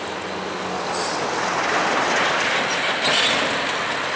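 Road traffic with a heavy truck passing close: engine drone and tyre noise swell to a peak about halfway through, then ease off.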